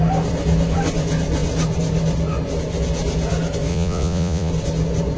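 Onion being rubbed down a metal box grater, repeated rasping strokes held over a stainless steel bowl, with a steady low hum underneath.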